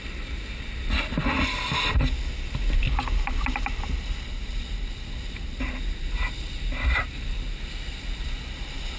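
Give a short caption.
Steady rushing, rumbling outdoor noise at the edge of an active lava flow, with a few louder surges.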